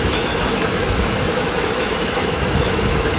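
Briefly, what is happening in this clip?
A slotted metal spatula stirs vegetables in sauce in an aluminium kadai, scraping and clinking against the pan at irregular intervals. Under it runs a steady rushing hiss from the stir-fry on a high gas flame.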